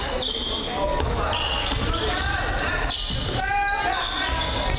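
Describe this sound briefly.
Indoor basketball game: the ball dribbling on the hardwood court and sneakers squeaking in many short, high chirps as players move, over a steady hum of spectators talking and calling out.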